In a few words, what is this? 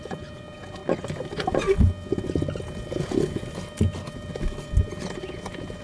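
heating bottle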